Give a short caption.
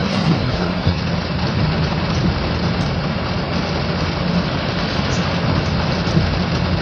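Heavy rain falling on a car's roof and windshield, heard from inside the cabin, over the steady hum of the car's idling engine.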